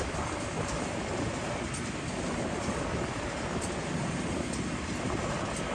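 Jet airliner's engines at takeoff power: a steady, heavy low rumble as a twin-engine widebody climbs away from the runway. A short knock comes near the end, then the sound cuts off.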